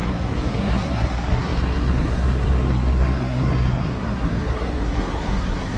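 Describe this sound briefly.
Traffic ambience with a vehicle engine passing.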